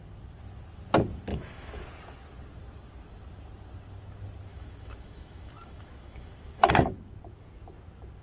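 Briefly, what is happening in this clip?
Small T8 Torx screws being turned into the plastic speedometer-motor mount of a gauge cluster with a precision screwdriver: faint scattered ticks.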